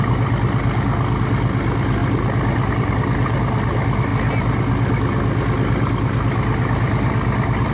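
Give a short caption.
A motor boat's engines running steadily underway, a deep, even drone with a fast pulse, with water rushing along the hull from the bow wave.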